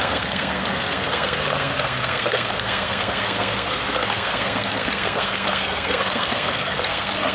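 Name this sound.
stream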